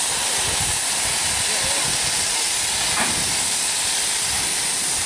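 Steam locomotive venting steam with a loud, steady hiss from its open cylinder drain cocks. A faint knock about three seconds in.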